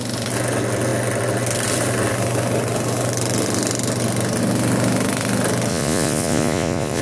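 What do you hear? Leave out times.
Bench drill press running steadily with a sanding drum in the chuck: a constant motor hum under the hiss of a wooden slingshot fork being sanded against the spinning drum.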